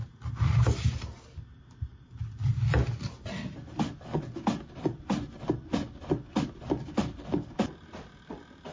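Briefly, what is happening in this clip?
Kitchen handling sounds around running tap water: a run of light, evenly spaced clicks, the rustle of a plastic bag of salad leaves tipped into a salad spinner, and a stretch of steady running water.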